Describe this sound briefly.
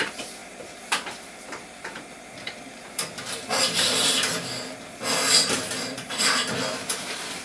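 Electrical cable being handled against a wooden ceiling joist and fastened with wire staples.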